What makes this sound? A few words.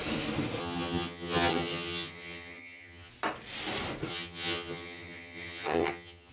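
scrub brush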